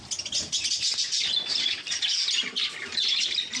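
A flock of caged small parrots, budgerigars among them, chattering together in a dense, steady mass of high-pitched chirps and squawks.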